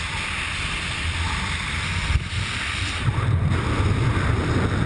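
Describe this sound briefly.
Freefall airflow rushing over a skydiver's helmet-mounted camera microphone: a loud, steady rush of wind noise, with a low buffeting rumble that swells and fades several times.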